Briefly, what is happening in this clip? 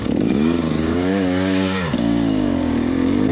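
Dirt bike engine revving as the bike is ridden along a woods trail.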